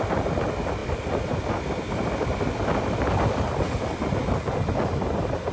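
Motorcycle riding at speed: wind buffeting the microphone, with the bike's engine running steadily underneath.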